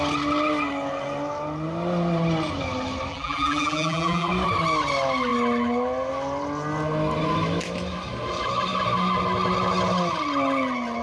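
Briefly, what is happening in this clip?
A car doing donuts.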